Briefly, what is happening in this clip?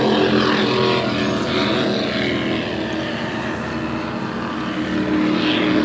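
Powerboat engines droning steadily across the water, with many overlapping engine tones.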